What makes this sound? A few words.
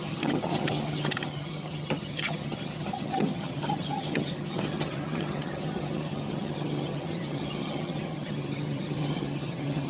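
frog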